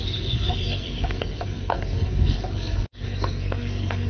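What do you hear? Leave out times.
Outdoor ambience of birds calling, with short repeated chirps and a falling trill, over a steady low hum.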